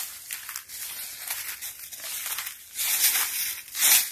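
Footsteps crunching and rustling through dry fallen leaf litter, one crackling crunch per step at an uneven walking pace, the loudest step near the end.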